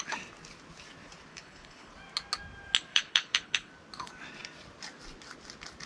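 Dried hot pepper pods being snapped and crumbled by hand: a quick run of sharp crackling snaps, about five a second, around the middle, with a few scattered clicks before and after.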